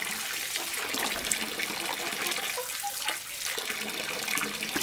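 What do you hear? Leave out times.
Water pouring from an overhead pipe into a full metal basin, with mussel and snail shells clattering against each other and against the metal as they are rinsed by hand and put into a steel pot.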